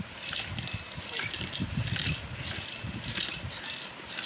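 Plastic pull-along walking-dog toy being pulled along, its wheels and jointed legs clacking in a steady rhythm of about two clacks a second.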